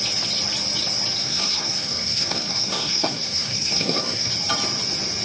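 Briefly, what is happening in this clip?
Cassava pieces frying in hot oil in a wok, a steady sizzling hiss, with a few light knocks of utensils. A constant high insect chirring, likely crickets, runs underneath.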